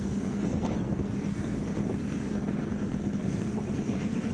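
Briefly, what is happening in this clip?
Donzi ZR offshore powerboat's engines running hard at speed, with wind buffeting the microphone.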